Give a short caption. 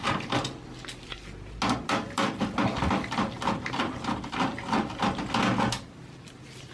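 Phillips screwdriver undoing screws in a steel PC case.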